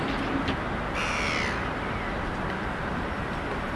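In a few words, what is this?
street ambience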